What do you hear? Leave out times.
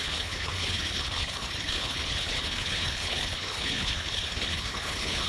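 Jump plane's engine and propeller drone inside the cabin with the door open.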